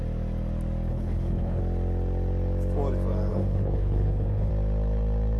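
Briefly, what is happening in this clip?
Earthquake Sound Tremor X124 12-inch subwoofer playing a test-tone sweep in free air. A deep bass tone climbs slowly from about 20 Hz toward 40 Hz, with a buzzy layer of overtones rising along with it. It grows louder.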